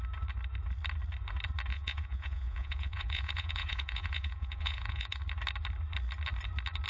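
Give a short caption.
Golf cart driving along, heard from a camera mounted on it: a heavy, steady wind rumble on the microphone with rattling over it, and a faint whine that rises in pitch a few times as the cart picks up speed.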